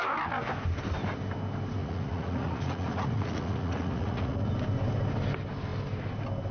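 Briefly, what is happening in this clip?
Safari vehicle's engine idling with a steady low hum, under a light hiss of open-air noise.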